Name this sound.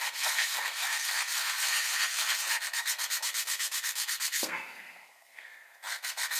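sandpaper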